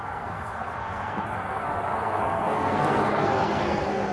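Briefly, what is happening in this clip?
Road vehicles passing one after another, each swelling and fading, four passes in all.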